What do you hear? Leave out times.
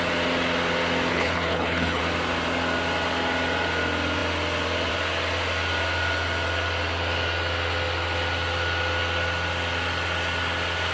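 Vehicle engine running steadily: a constant low hum with fainter tones above it.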